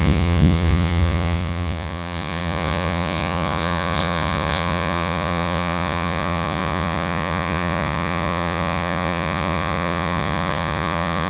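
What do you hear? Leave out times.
Passenger coaches rolling past at speed: a heavy wheel-and-rail rumble with thin wheel squeals and occasional clicks over rail joints.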